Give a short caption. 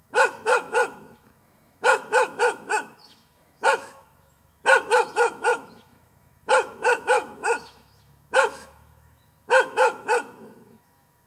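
A dog barking continuously in quick runs of two to five barks.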